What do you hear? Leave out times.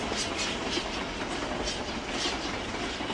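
Class 66 diesel-electric locomotive with its two-stroke V12 diesel engine running under load as it moves slowly through the yard.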